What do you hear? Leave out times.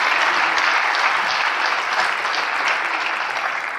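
Audience applauding.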